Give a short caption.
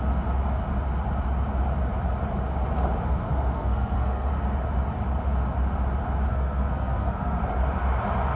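Steady low rumble and running noise of an E5 series Shinkansen at speed, heard from inside the passenger car.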